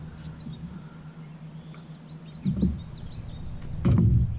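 Bumps and knocks in a small aluminium jon boat as a largemouth bass is landed: a soft thump about two and a half seconds in, then a sharp, louder knock about a second later, over a steady low hum.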